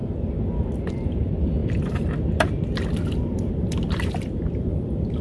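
Small watery splashes and drips, with a few sharp clicks from about one and a half seconds in, over a steady low rumble.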